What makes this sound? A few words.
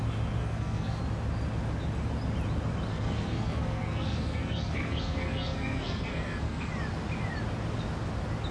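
bird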